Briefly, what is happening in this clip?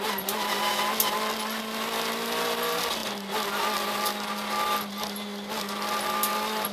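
Citroën Saxo VTS rally car's four-cylinder engine heard from inside the cabin, running hard at high revs.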